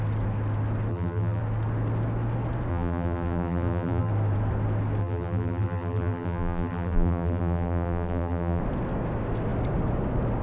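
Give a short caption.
Ferrari GTC4Lusso's V12 engine through a Capristo aftermarket exhaust, running steadily as the car drives.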